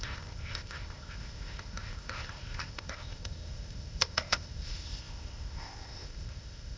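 Wood campfire crackling with many small ticks over a steady low rumble, and three sharp pops close together about four and a half seconds in.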